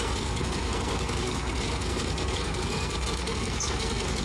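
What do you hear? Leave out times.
A floatplane's engine running steadily on the water, a continuous loud drone.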